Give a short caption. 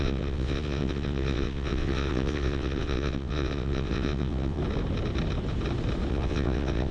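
Heavy wind buffeting on the camera microphone during a ride on an electric mountain bike, over a constant low rumble with fine rattle from the ride.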